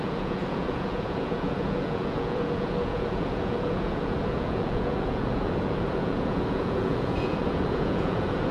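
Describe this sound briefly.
Automatic tunnel car wash running around the car, heard from inside the cabin: a steady rush of water spray and washing machinery on the body, with a faint hum, slowly growing louder.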